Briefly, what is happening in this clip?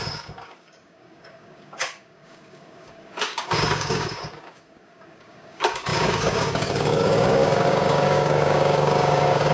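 1949 Mercury Hurricane two-stroke outboard being pull-started: a few yanks of the starter rope.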